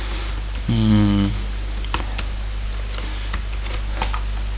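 Computer keyboard typing: scattered single keystrokes. About a second in, a short hummed "mm" from a voice; a steady low electrical hum lies under it all.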